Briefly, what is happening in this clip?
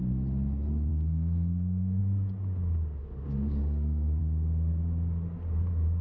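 Mitsubishi Lancer's four-cylinder engine heard from inside the cabin as the car is driven. The engine note climbs in several pulls, each breaking off and dropping as it changes gear.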